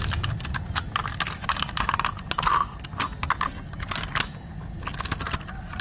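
Hard plastic toy cars being handled, giving a run of irregular clicks and light rattles over a steady high hiss and a low rumble.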